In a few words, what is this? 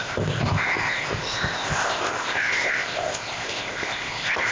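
crow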